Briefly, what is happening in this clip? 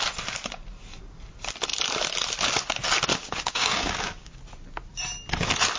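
Plastic and foil snack pouches crinkling and rustling in irregular bursts as they are handled and opened.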